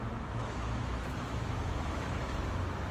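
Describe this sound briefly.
Steady low hum of urban traffic.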